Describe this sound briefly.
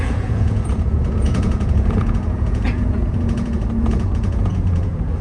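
London double-decker bus heard from the upper deck while driving.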